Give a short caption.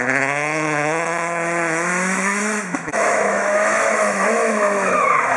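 Rally car engines revving hard as the cars pass one after another.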